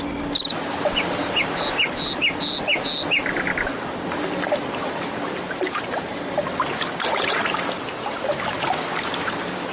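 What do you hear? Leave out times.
Birds chirping in short repeated high notes, over a soft background with scattered small clicks.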